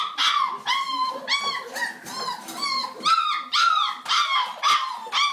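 Puppies yelping and whining, a rapid string of short high-pitched cries that rise and fall, about two a second.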